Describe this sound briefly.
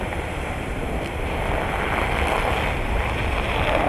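Ram Power Wagon pickup with its 6.4-litre HEMI V8 driving through snow.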